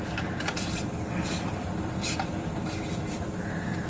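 Pokémon trading cards being handled and slid past one another in the hand: faint scratchy slides and a few soft clicks, over a steady low hum.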